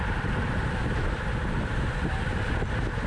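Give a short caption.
Steady wind rush on a bike-mounted camera's microphone, mixed with tyre and road noise from a road bike riding in a racing pack at speed.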